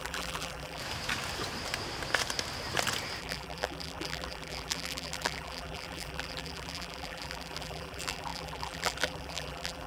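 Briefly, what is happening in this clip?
Steady high-pitched insect drone in forest ambience, with scattered sharp clicks and crackles.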